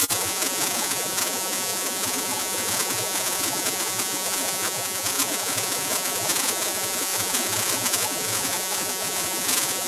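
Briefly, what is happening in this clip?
Steady factory noise of a running plastic recycling extruder and die-face pelletizer line.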